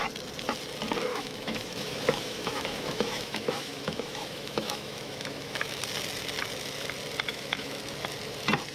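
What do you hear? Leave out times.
Minced onion, garlic and ginger sizzling in oil in a nonstick frying pan while a plastic spatula stirs and scrapes them, with frequent clicks of the spatula against the pan.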